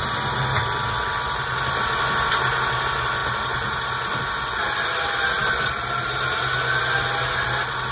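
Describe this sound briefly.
A DCC sound decoder plays a model diesel locomotive's prime mover sound through a small speaker. After a few clicks.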